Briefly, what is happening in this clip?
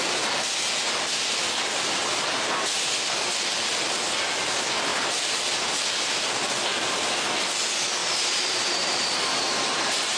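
Steady, loud industrial din of a plywood mill's machinery around a 100-opening veneer hot press, an even hiss-like roar with no clear rhythm.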